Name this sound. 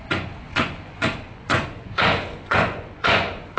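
hammer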